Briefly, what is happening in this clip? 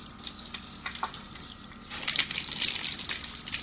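Water from a garden hose spraying and splashing onto a horse and wet concrete, coming in surges with dripping between them.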